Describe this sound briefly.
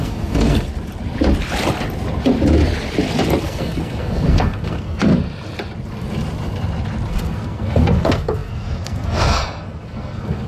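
A wire-and-net crab pot being hauled aboard a small boat and handled: a string of irregular knocks, rattles and scrapes as the frame and mesh bang against the hull and gunwale, over a steady low hum.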